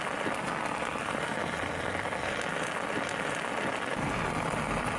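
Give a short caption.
Molten lava sizzling steadily against an ostrich egg, with a few sharp crackles.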